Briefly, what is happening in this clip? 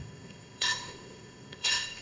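A metal spoon clinking against a glass salad bowl as a pasta salad with leaves is tossed.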